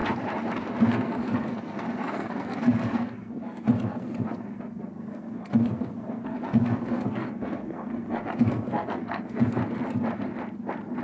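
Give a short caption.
Printing-press machinery sounds used as the rhythm of an experimental composition.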